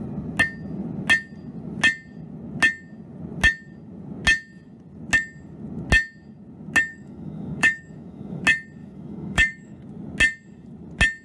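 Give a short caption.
Blacksmith's hammer beating steel on an anvil.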